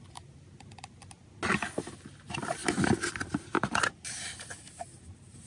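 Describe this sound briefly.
A small cardboard collector box being slit open and unpacked.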